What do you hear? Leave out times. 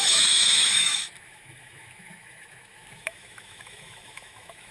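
Scuba breathing through a regulator, picked up by the underwater camera.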